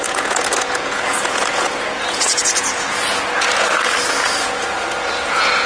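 White plastic carrier bag rustling in short, uneven bursts as a hand reaches into it for more food.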